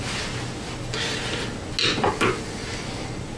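Three quick knocks about one and a half seconds in, from a PVC backdrop pipe and a screwdriver being handled against a wooden shelf; otherwise faint room noise.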